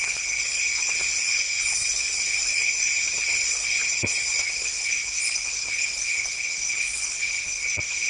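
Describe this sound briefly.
Nocturnal rainforest insect chorus: several shrill, steady drones at different pitches.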